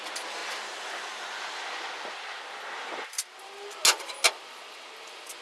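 A steady outdoor background rush for about three seconds, then two sharp metal clanks about half a second apart as a rusted steel disc is set down on a steel plate on a metal cart top.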